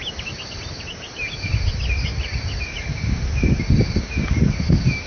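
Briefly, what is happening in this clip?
Outdoor bush ambience.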